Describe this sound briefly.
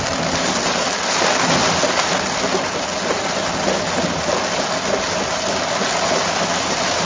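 A moving car heard from inside the cabin.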